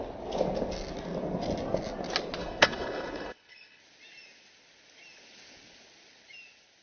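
Skateboard wheels rolling on a hard floor, with a couple of sharp clicks near the middle. The sound cuts off suddenly about three and a half seconds in, leaving faint background noise with a few soft high chirps.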